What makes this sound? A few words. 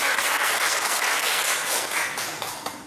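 applause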